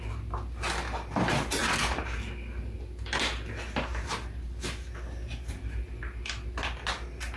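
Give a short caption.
Paper crinkling and rustling as it is folded and handled around toothbrushes, with irregular light clicks and taps.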